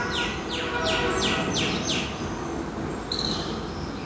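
A bird calling faintly: a quick run of about seven falling notes over the first two seconds or so, then a short high chirp a little after three seconds. Thin high chirps sound faintly in the background.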